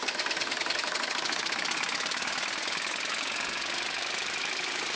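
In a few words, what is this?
diesel engine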